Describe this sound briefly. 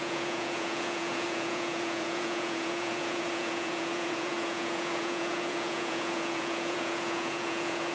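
Steady industrial machinery noise: a constant, unchanging hum with an even hiss over it.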